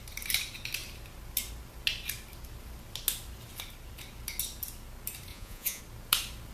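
Irregular sharp clicks and ticks of a screwdriver and Torx bits at work on the screws of a plastic computer speaker, about two a second, the loudest near the end.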